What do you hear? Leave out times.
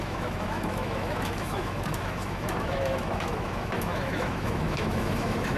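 An airport apron bus's diesel engine runs steadily.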